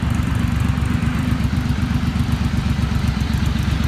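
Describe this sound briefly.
1999 Triumph Thunderbird's 885 cc three-cylinder engine idling steadily, still warming up after a cold start.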